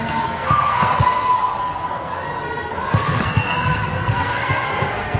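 Players' voices calling out in a gymnasium while a volleyball is bounced on the hardwood floor, a run of short thuds, as the next serve is readied.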